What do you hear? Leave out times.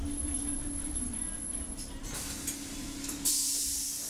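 A 2012 Nova LFS transit bus stopping at the curb: the engine hums steadily.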